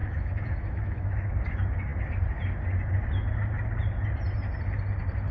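A chorus of frogs calling steadily from the wetland, heard as a dense, even band of calls over a louder steady low rumble, with a few faint, short bird chirps.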